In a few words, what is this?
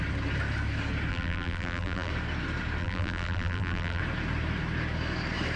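boat motor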